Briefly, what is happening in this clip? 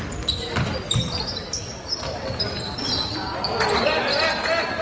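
Game sounds of an indoor basketball game on a hardwood court: the ball bouncing repeatedly, short high-pitched squeaks of sneakers, and indistinct shouts from players, all echoing in a large gym.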